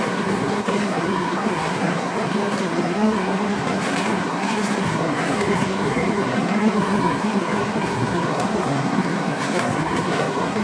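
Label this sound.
room ambience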